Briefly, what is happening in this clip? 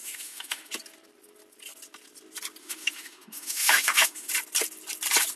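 A black fabric carry bag and the foam pads and straps of a kayak roof rack kit rustling and crinkling as they are stuffed into the bag.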